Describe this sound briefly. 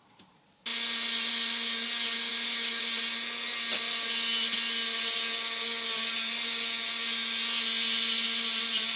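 Handheld rotary tool running at a steady high speed, a constant whine, with its small bit working on the bare metal of a stripped diecast car body.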